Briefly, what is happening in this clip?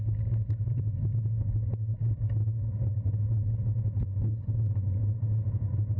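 Loud, steady low rumble of wind and road vibration on a bicycle handlebar-mounted GoPro Hero 2 while riding on wet city streets.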